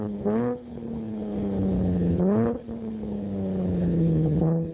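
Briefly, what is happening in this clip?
2012 Chevrolet Camaro LS's 3.6-litre V6 through a Borla aftermarket exhaust, idling steadily.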